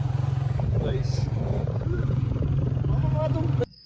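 Motorcycle engine running steadily as the bike is ridden, with voices over it. The engine sound cuts off suddenly near the end.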